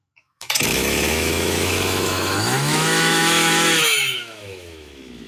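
Kubota 26cc brush cutter engine starting from a pull of its recoil starter after being primed and choked. It runs fast, climbs higher in pitch about halfway, then drops back and settles to a lower idle near the end.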